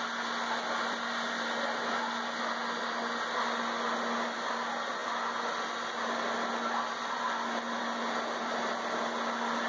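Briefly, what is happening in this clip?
Handheld electric leaf blower running steadily, its rushing air noise blowing into a tube of ping pong balls.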